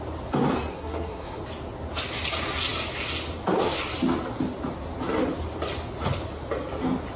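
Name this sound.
dog food bowl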